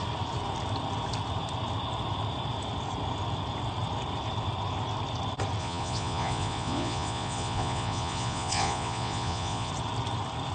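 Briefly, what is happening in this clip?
A spoon and spatula stirring curry in a non-stick frying pan, with a handful of sharp clinks of utensil against pan spread through.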